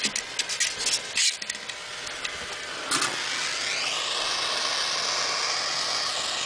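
A few handling clicks and rubs, then a hand-held propane torch hissing steadily from about three and a half seconds in. Its flame is burning into a styrofoam block.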